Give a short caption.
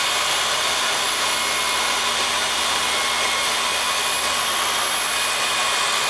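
Electric drill running at a steady speed with a constant high whine, spinning a balsa stick through a chisel-bladed dowel cutter at a slow, even feed.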